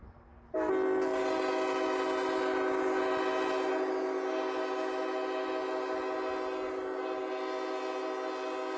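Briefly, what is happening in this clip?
Diesel locomotive air horn sounding a steady multi-note chord.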